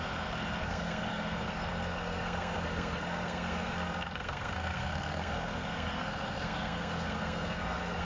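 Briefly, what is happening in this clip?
Tractor engine running steadily with a low hum.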